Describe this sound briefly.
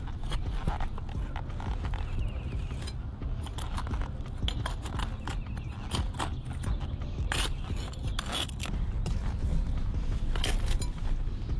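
Molten lava rock poured from a clay crucible onto blocks of dry ice.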